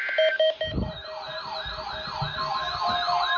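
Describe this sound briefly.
Emergency alert tones.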